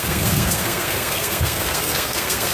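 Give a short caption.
Heavy rain falling steadily.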